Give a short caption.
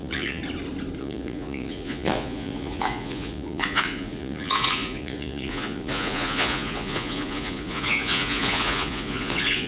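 Plastic bag of birdseed crinkling and rustling in irregular bursts as it is handled, with pet budgerigars chirping in their cages.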